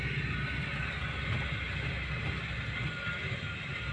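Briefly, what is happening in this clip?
A car being driven along a street, heard from inside the cabin: a steady low rumble of engine and road noise.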